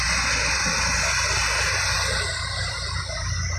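Diesel engine of a loaded sugarcane truck pulling hard up a winding hill road, a steady low hum that grows a little fainter near the end as the truck moves away.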